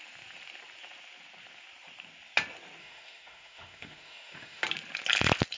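Sattu-stuffed puris sizzling as they deep-fry in hot oil in a kadhai. There is one sharp metal click a little under two and a half seconds in, and about four and a half seconds in comes a loud burst of scraping and clattering as the perforated metal skimmer works against the pan.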